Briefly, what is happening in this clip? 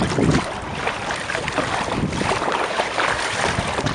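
Water splashing and lapping from kayak paddle strokes close to the microphone, in many short irregular splashes, with wind buffeting the microphone.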